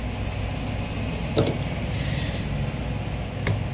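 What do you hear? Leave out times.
A few light clicks and taps as a smartphone battery and small parts are handled and pressed into the phone's frame, four short knocks spread over a steady low hum.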